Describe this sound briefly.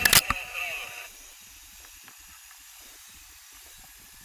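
A cord rubbing against the camera close to the microphone.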